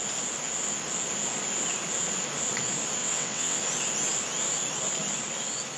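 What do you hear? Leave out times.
Steady high-pitched chorus of insects chirring, with a fast pulsing trill over a continuous whine.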